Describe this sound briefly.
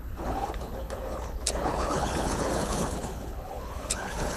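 RC crawler truck driving over gravel, its tyres crunching on the stones, in three stretches with short lulls between them.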